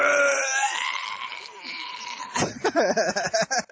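A loud, drawn-out bleating cry that fades out over the first two seconds. Near the end comes a quick run of short clicks and wavering vocal sounds.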